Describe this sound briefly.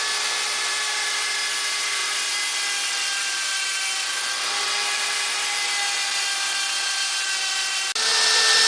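Tool-post grinder on a metal lathe grinding a ring held in the chuck, throwing sparks: a steady motor whine mixed with grinding noise.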